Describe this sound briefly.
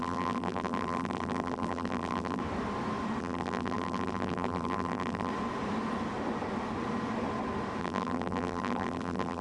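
Tobu 20050 series electric multiple unit running, heard from inside a motor car: a steady rumble of wheels on track with the faint tones of the GTO-VVVF inverter and traction motors.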